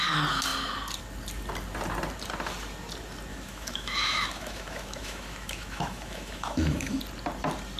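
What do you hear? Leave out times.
People chewing french fries and making small mouth noises, with scattered light clicks and knocks from handling drink cups and food packaging.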